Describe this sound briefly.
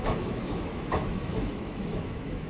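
Express train running on the rails, heard through an open carriage doorway: a steady rumble of wheels and running gear, with a few sharp clacks as the wheels cross rail joints.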